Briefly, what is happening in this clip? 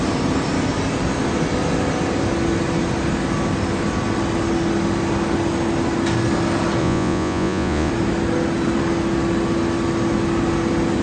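TCM fully automatic horizontal hydraulic baler and its feed conveyor running while baling loose fibre.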